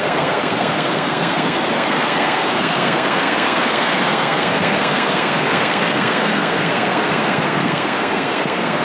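Sea surf washing steadily against a rock shoreline, a constant rushing that swells a little in the middle.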